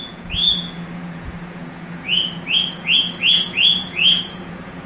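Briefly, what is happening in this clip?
Indian ringneck parakeet giving short, shrill rising calls.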